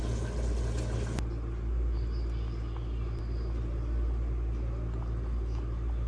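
A steady low rumble, with a slight change in its upper hiss about a second in.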